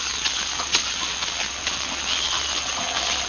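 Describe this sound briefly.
Running water with footsteps splashing through a shallow river, and scattered faint animal calls.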